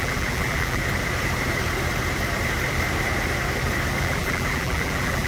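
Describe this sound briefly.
Military Humvee engines running steadily in a flooded river, under load as they pull a cargo truck through the water, over the noise of flowing water and a thin, steady high-pitched tone.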